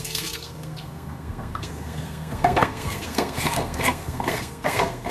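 Brake fluid poured from a bottle into the plastic tank of a hand-pump power brake bleeder, a soft steady pour. From about two and a half seconds in, the plastic pump cap clicks and scrapes in a run of short knocks as it is fitted and screwed onto the tank.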